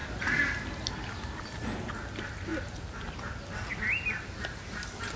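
Birds calling: a short call just under half a second in and a short rising-and-falling call about three and a half seconds in, over a steady low hum.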